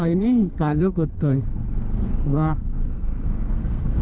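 Steady wind and road rumble of a motorcycle underway, with a man's wordless voice over it for the first second and a half and again briefly near three seconds.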